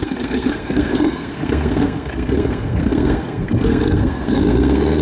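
Perkins diesel engine of a motorized picnic table running and being revved in short blips, then held at high revs near the end.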